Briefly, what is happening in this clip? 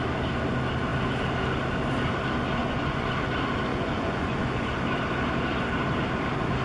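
Steady, even drone of ship engines on the water: a constant low hum with fainter steady whines above it.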